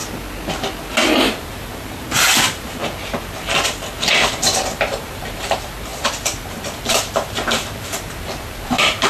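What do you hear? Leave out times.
Irregular clicks, taps and short rustles of small items and plastic packaging being handled on a tabletop, a dozen or so spread through.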